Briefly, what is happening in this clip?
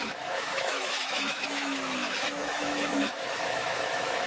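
Mastercraft 4 x 36 inch belt-and-disc sander running steadily, its motor humming, while the rough cut edge of a steel bar is ground smooth against the sanding disc.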